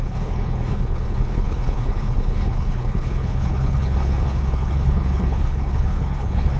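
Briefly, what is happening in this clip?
Cessna 172's single piston engine and propeller running steadily on the ground, heard from inside the cockpit as a deep drone.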